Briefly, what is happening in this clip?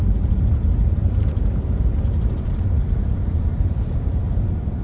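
Mercedes-Benz Tourismo coach driving at steady road speed, heard from inside the passenger cabin: a constant low drone of engine and road noise.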